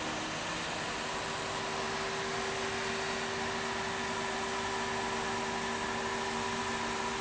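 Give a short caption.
Crane machinery running steadily under load as it lifts a chiller unit.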